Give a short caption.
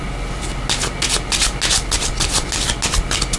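A deck of cards shuffled by hand.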